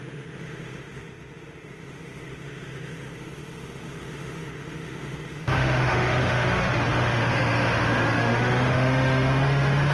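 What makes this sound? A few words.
snowmobile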